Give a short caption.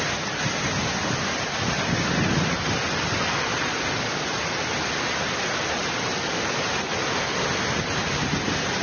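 Heavy monsoon rain falling steadily, a dense hiss.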